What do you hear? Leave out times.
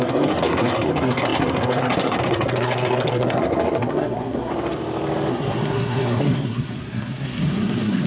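Clicks and knocks of handling in the car.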